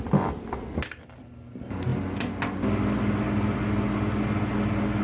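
A few light clicks and knocks, then a steady low machine hum with an even drone that sets in about one and a half seconds in and grows louder about a second later.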